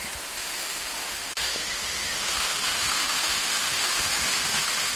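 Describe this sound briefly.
Garden hose spray gun showering water onto soil, straw mulch and the greenhouse wall.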